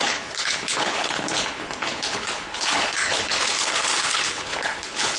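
Plastic MRE packaging crinkling and rustling in irregular crackles as a food pouch is folded and pushed into a flameless ration heater bag, with a busier stretch of rustling about halfway through.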